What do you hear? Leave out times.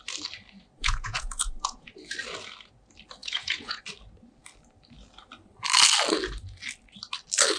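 Crunchy eating of crispy KFC fried chicken: a few loud crunching bites.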